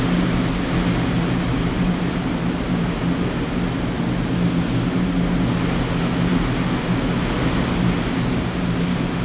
hilltop underneath big antenna array recorded in the wind shadow of a building, wind force S 29km/h
Cerro Sombrero was founded in 1958 as a residential and services centre for the national Petroleum Company (ENAP) in Tierra del Fuego.